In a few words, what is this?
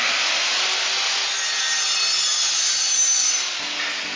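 saw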